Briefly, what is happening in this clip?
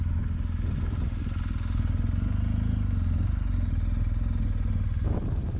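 BMW R 1250 GS's boxer-twin engine running steadily under way.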